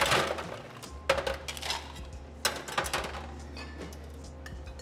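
Stainless steel bar tools, the shaker tin and jigger, clinking and knocking as they are handled and set down on the bar: about five separate metallic strikes, the loudest right at the start.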